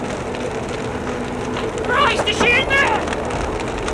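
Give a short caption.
A boat fire burning with a steady rushing noise and a low hum.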